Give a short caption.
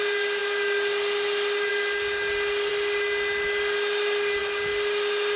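Random orbital sander running on a wooden tabletop: a loud, steady whine with a hiss of sanding.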